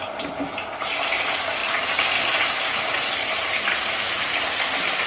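Garlic-ginger paste frying in hot oil in a karahi. It crackles at first, then about a second in becomes a louder, steady sizzle as the paste spreads through the oil.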